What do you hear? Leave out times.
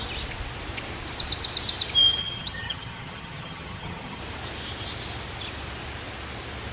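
Scattered knocks and clunks of fishing gear and feet against a small aluminium boat's hull, in three short clusters, over a steady low rumble.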